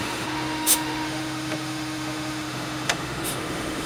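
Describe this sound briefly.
Roll-off dumpster truck's diesel engine idling steadily.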